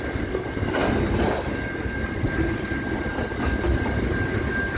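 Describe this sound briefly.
Double-stacked container freight wagons rolling past, with a steady noise of wheels on rail.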